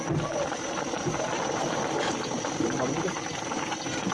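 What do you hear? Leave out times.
Water at a rolling boil bubbling in an aluminium stockpot as spaghetti is stirred with metal tongs.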